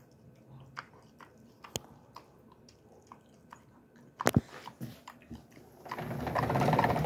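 A dog chewing a treat: irregular sharp crunches and teeth clicks, the loudest a quick pair a little past halfway. About five and a half seconds in, a louder rustling noise lasts about two seconds.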